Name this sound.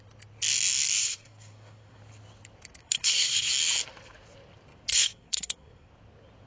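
fishing reel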